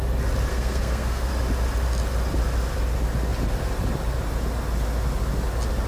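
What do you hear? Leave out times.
A car driving along a road, heard from inside the cabin: a steady low rumble of engine and tyres.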